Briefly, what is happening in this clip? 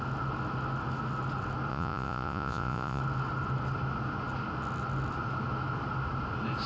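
Interior noise of a moving Melbourne tram: a steady rumble of wheels and running gear under a constant high tone.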